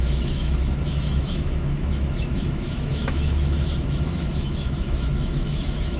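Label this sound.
cat purr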